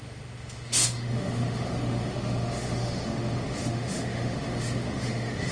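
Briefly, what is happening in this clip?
Hose-fed steam iron pressing fabric.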